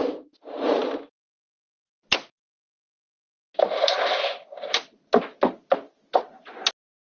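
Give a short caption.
Small magnetic balls clicking and snapping together in quick runs of sharp clicks, with stretches of rattling as they roll and jostle against each other.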